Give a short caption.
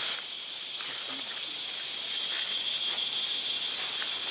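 Leaves and twigs rustling and snapping as someone pushes through dense undergrowth, over a steady high-pitched hum of night insects.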